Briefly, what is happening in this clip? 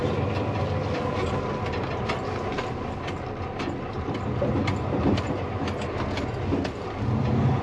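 Diesel semi-truck engine running at low speed, heard from inside the cab as a steady rumble.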